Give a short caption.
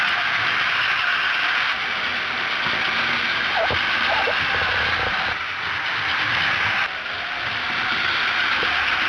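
Battery-powered Plarail toy shinkansen running on plastic track: the small geared motor and wheels give a steady, high whirring rattle. The sound changes abruptly several times, as the shots change.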